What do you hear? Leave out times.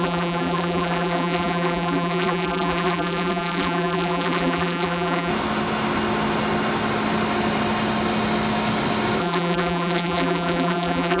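Balemaster auto-tie baler's hydraulic power unit running, its electric motor and hydraulic pump giving a steady hum with several held tones.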